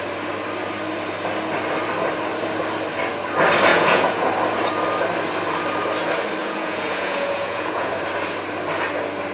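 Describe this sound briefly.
Komatsu hydraulic excavator running steadily during house demolition, its engine and hydraulics humming, with three louder bursts of debris crashing and scraping.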